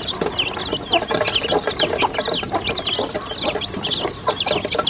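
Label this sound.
chicks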